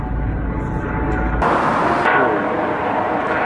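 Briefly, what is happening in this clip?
Outdoor ambience with a steady engine drone and scattered voices.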